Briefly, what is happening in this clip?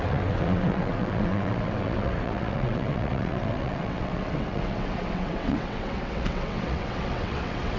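Steady running rumble of Lionel O gauge model trains on the layout's three-rail track.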